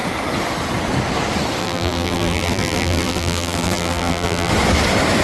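Waves surging and crashing against the boulders of a rock breakwall, with a bigger wave breaking about halfway through. Wind buffets the microphone.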